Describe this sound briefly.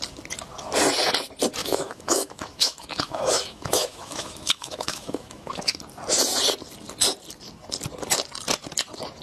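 Close-miked eating: a person chewing and biting sauce-coated chicken, with many small wet mouth clicks, and gloved hands tearing the meat apart.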